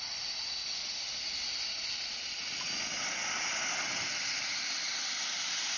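Small jet turbine engine on a model of the New York Central M-497 "Black Beetle" jet train, running with a loud rushing exhaust and a high, thin whine that rises sharply in pitch about two and a half seconds in.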